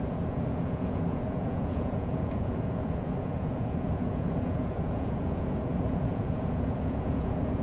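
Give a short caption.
Volvo 8500 city/regional bus under way, its diesel engine and road noise heard steadily from inside the passenger cabin, deep and even, with no gear changes or sudden events.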